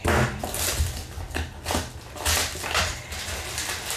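Trading-card packaging being handled and torn open by gloved hands: crinkling and ripping of foil pack wrappers and cardboard. One sharp rip about a third of a second in is the loudest, followed by several shorter crinkles.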